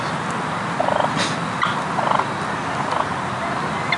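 Wild turkey hens giving a few short, rattling purrs about a second apart, with one sharp cluck about two seconds in that is the loudest sound.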